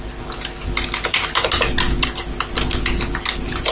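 Computer keyboard being typed on: a run of quick, soft key clicks after a brief pause at the start.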